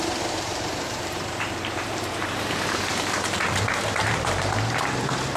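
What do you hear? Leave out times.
Scattered hand-clapping from a small crowd.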